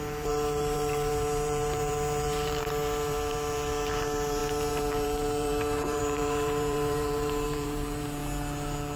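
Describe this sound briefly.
Steady electrical hum, several even tones held together, with its upper tones shifting slightly a few times and a few faint clicks.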